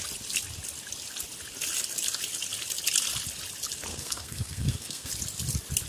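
Water from a garden hose trickling and splashing over a dog's wet coat as it is rinsed.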